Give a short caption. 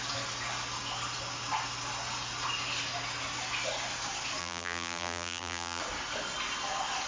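Steady rush of running water with a constant low hum underneath.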